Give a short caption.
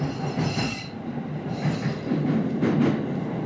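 Electric commuter train heard from inside the passenger car as it runs into a station.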